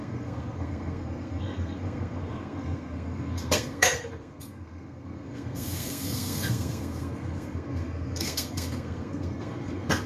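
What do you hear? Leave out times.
A metal spatula clanking and scraping against a wok and a large stainless steel bowl as fried vegetables are scraped out.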